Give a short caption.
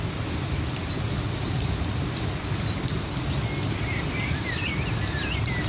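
Autumn ambience.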